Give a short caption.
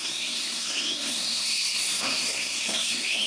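Several radio-controlled model semi trucks racing on dirt: a high-pitched whine from their motors and drivetrains that rises and falls as they accelerate and slow.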